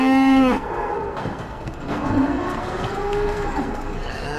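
Black-and-white dairy cows mooing. One loud moo comes at the start, softer lower moos follow in the middle, and another moo, rising then falling in pitch, begins near the end.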